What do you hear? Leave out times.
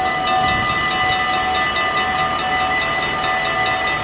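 Dutch level-crossing warning bell, a single mechanical bell, ringing with rapid, even strokes as the crossing closes.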